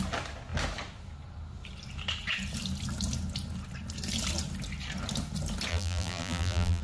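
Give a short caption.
Kitchen tap running into a stainless steel sink while bell peppers are rinsed and turned under the stream, with splashing and handling knocks.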